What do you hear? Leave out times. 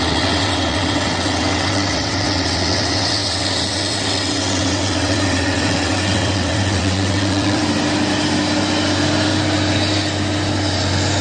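Diesel engines of loaded Hino 500 trucks pulling up a hill.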